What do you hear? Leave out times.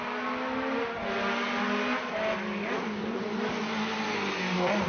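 Competition cars' engines revving hard through a slalom of cones, one car after another. The engine note climbs and falls over and over with throttle lifts and gear changes.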